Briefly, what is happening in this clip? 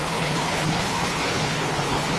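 A field of big-block dirt Modified race cars racing, their big-block V8 engines running loud and unbroken as the pack circles the track.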